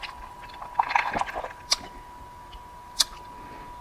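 Soft sipping and swallowing of soda through a plastic straw, with wet mouth sounds about a second in, then two short sharp clicks about two and three seconds in, the second the louder.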